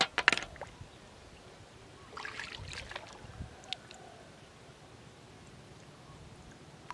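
River snail shells clacking against a metal basin, a quick run of sharp clicks in the first half second as a handful is dropped in. About two seconds in comes a brief splash and slosh of shallow river water as a hand reaches in, and there is one more click near four seconds.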